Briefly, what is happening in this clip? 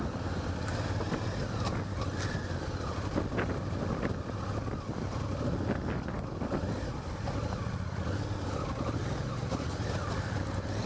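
Honda Africa Twin's parallel-twin engine running steadily as the bike is ridden off-road, with wind noise on the microphone.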